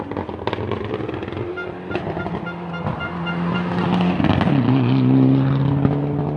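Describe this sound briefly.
Rally car engine approaching and passing at speed, revving hard.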